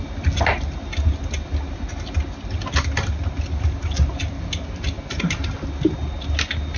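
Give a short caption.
Light, scattered taps, scratches and knocks from one-month-old kittens playing, their paws and claws on a play rug and bumping small toys, over a low steady hum.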